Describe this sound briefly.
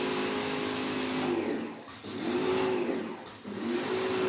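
Small electric pressure washer running, a steady motor hum with the hiss of the water jet.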